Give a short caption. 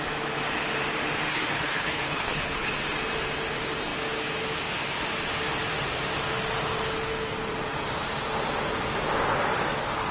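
Boeing 747-8's four GEnx-2B turbofan engines running on approach and landing.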